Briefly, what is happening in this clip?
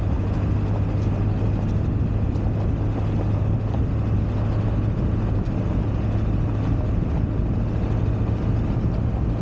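1999 Ford F-250 pickup driving up a gravel road: a steady low engine drone with tyre noise.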